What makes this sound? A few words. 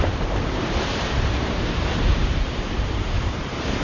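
surf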